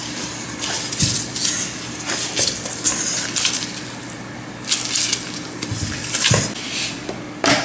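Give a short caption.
Gloved hands knead and squish sticky rice-flour dough in a stainless steel mixing bowl, with scattered knocks and clinks against the metal.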